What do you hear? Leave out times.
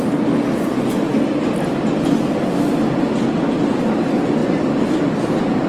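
R143 subway car running at speed, heard from inside the car: a steady noise of wheels on rail.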